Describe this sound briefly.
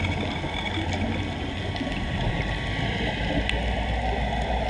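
Underwater bubbling and rushing from scuba divers' exhaled regulator bubbles, heard through the camera housing.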